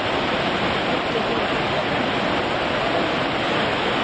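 Muddy floodwater rushing and churning in a torrent along a flooded street: a steady, unbroken rushing noise.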